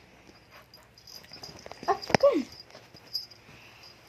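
A pet dog gives a few short whining yelps about two seconds in, the last one sliding down in pitch, while it plays.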